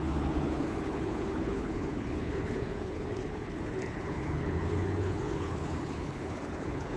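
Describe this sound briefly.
Steady low rumble of motor vehicles in street traffic.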